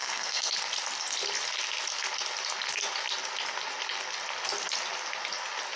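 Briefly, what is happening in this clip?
Bread-wrapped potato balls deep-frying in hot oil in a small pan: a steady sizzle with frequent sharp pops and crackles.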